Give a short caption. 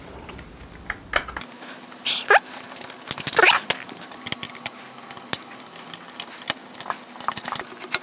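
A hand screwdriver turning out small screws from an aluminium window-mount bracket, with scattered light clicks and taps of metal on metal.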